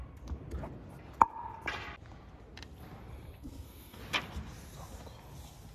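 An iPad mini and its folio case being handled and fitted together on a wooden table: soft taps and rustles, with one sharp click about one and a half seconds in and a smaller click a few seconds later.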